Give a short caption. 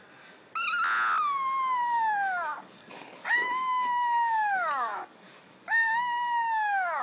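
Young boxer puppy howling: first a quick run of short, wavering whimpering cries.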